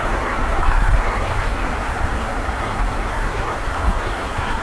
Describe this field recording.
Ling Kok Shan, with a height of 250m, located at the east part of Lamma Island, getting famous of its strange rocks. You can hear different kinds of bird and hawks calls, as well as some plane flying over. 菱角山高250米位於南丫島東部，有不少奇岩怪石。你可聽到不同鳥類和鷹的叫聲，以及飛機聲。, #Bird, #Hawk, #Eagle, #Seagull, #Crow, #Cricket, #Plane, #Wind